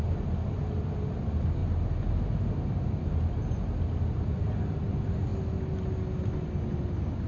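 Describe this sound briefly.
City bus heard from inside the cabin while driving: a steady low engine and road rumble that swells several times.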